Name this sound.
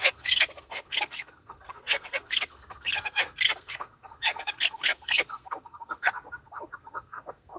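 partridge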